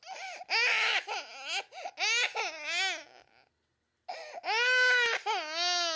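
A baby crying: several short wails, then after a brief pause one long wail that drops in pitch at its end.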